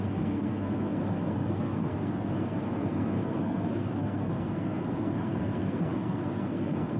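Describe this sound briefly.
Car driving at steady speed on an open road, heard from inside: a continuous drone of engine and tyre-on-road noise.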